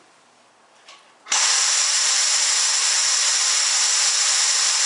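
Compressed air jetting from a 1.6 mm nozzle regulated at 5 psi: a loud, steady hiss that starts abruptly about one and a half seconds in, after a faint click.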